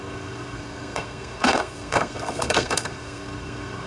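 Hand tools being handled in a toolbox's plywood tool holder: a few short clicks and knocks of metal and plastic tools against each other and the holder, scattered through the middle seconds.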